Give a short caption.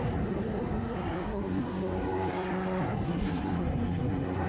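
A steady engine drone, one constant low hum with several overtones, running throughout, with faint voices beneath.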